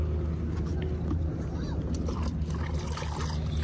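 Steady low drone of a boat engine running.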